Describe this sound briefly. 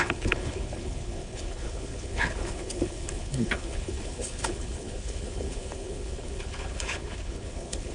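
Scattered light clicks and clinks of a barbecue spatula and plates being handled at a charcoal grill, over a low steady hum.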